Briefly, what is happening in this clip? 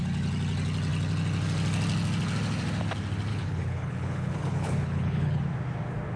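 Road traffic: cars driving across the railroad crossing, with a steady engine hum and tyre noise.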